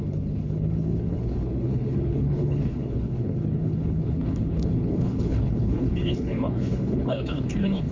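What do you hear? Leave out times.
Car cabin sound while driving: steady engine and road noise.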